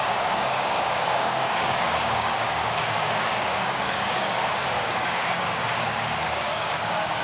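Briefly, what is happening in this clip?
Baseball stadium crowd cheering a home run: a steady, loud roar of many voices.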